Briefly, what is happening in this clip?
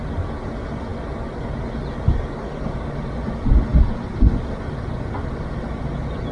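Steady low mechanical hum with faint steady tones, broken now and then by brief low rumbles.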